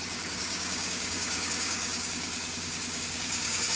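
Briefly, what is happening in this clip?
Wood lathe running with a steady hum while a gouge cuts a spinning blank of fresh wet wood, a continuous hiss of shavings being peeled off.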